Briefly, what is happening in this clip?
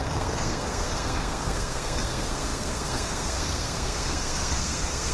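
Hundehaufen novelty snake firework burning with a hissing flame.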